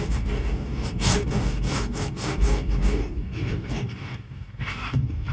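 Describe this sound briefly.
Paint being worked across a textured stretched canvas: quiet, irregular scraping and rubbing strokes.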